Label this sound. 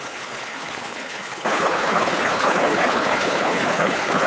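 stream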